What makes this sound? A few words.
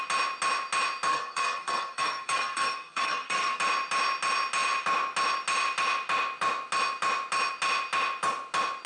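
hammer and anvil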